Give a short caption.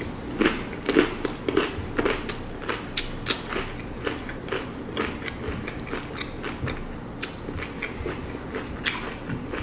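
Hard-shell beef tacos being bitten and chewed.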